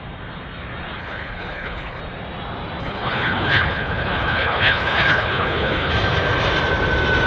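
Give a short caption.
A Boeing 767-300 jetliner passes low overhead on landing approach.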